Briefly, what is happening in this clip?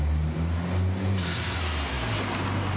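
Mini Cooper S R56 with a turbocharged 1.6-litre four-cylinder and an aftermarket exhaust accelerating past, its engine note rising and getting louder.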